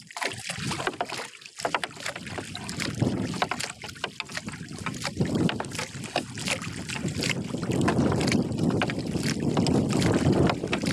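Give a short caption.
Wind buffeting the microphone in gusts aboard a small fishing boat on the sea, with scattered small knocks and splashes.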